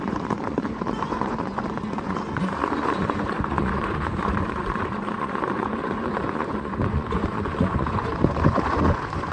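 Footsteps walking along a wet paved road, with rain falling.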